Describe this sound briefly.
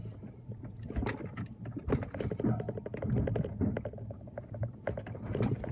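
Toyota Tacoma pickup crawling along a rough dirt trail, heard from inside the cab: a steady low engine hum under frequent irregular knocks, clinks and rattles as the truck jolts over the uneven ground.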